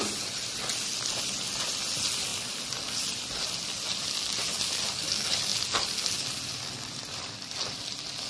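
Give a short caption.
Eggs frying and sizzling in oil in a non-stick kadhai with a steady hiss, while a silicone spatula stirs and scrambles them.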